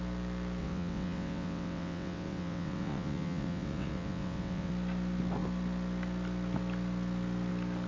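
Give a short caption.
Steady electrical mains hum.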